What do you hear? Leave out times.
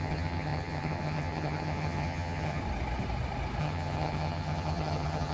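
City buses driving past at close range, engines running and tyres on the road, over general street traffic.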